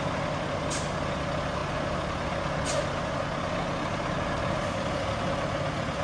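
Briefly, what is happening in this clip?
Caterpillar C12 inline-six diesel engine of a 2000 Peterbilt 377 semi truck running steadily.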